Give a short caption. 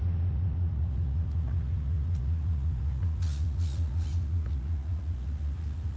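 2016 GMC Sierra 2500HD pickup's engine idling with a low, even drone, with a few faint clicks over it.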